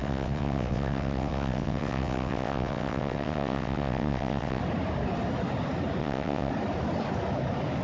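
Steady wind buffeting the microphone over the rush of choppy, fast-flowing river water.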